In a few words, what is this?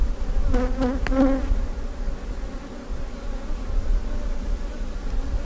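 honeybee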